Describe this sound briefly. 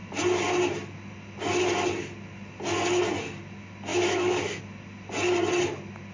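Bread machine kneading dough.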